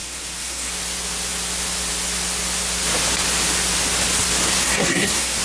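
Steady hiss with a low hum, rising in level, then a short clatter of items on refrigerator shelves being moved about four and a half seconds in as someone reaches into the open fridge.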